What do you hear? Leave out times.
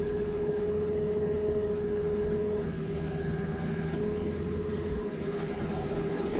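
Diesel engine of a compact earthmoving machine running steadily under work, with a strong steady whine over the engine hum.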